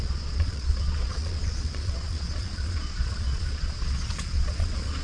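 Insects droning steadily in the surrounding vegetation: a continuous high buzz with a fainter, higher tone above it, over a low rumble.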